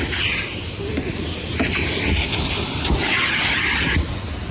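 Car-wash vacuum hose sucking at a car's seat and door sill: a rushing hiss that swells and fades as the nozzle moves over the upholstery, with one sharp click a couple of seconds in.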